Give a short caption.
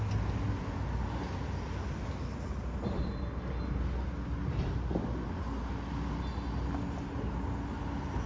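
Steady road traffic: cars and trucks passing, a continuous rumble of engines and tyres.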